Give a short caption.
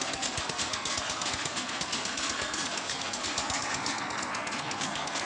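A small fairground track ride running.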